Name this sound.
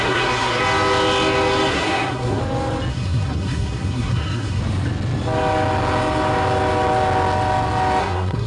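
train horn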